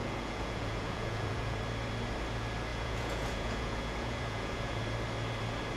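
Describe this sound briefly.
Steady low mechanical hum of shop machinery, like a running fan.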